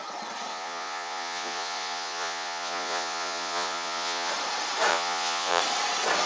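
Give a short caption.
Steam tank locomotive and its coaches rolling slowly past close by, with a steady hiss of steam that grows louder.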